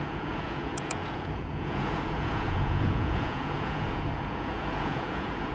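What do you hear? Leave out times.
Typhoon-strength storm wind and rain outside a window.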